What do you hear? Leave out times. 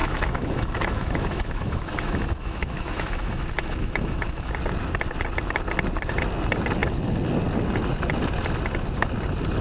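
Mountain bike riding fast down a dirt and gravel trail: a steady roar of tyres on the ground, with many small clicks and rattles from the bike over bumps. Wind buffets the microphone.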